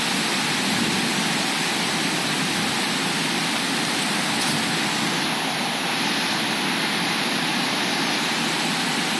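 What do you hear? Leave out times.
Heavy rain and strong wind in a thunderstorm: a dense, steady rushing hiss of a downpour with the wind in the trees.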